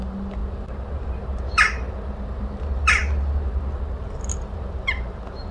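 Jackdaw giving three short calls, about a second or two apart, the last one fainter.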